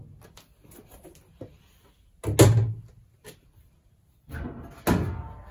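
The removable lid of a Hoover Keymatic 3243H washing machine is pulled free and lifted off. Light knocks and rattles of handling are followed by two loud clunks, about two and four and a half seconds in, the second trailing off in a scraping rattle.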